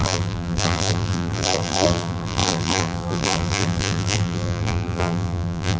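Knife blade shaving the tough green rind off a young, unripe jackfruit, a quick series of short scraping rasps about two a second, fainter towards the end.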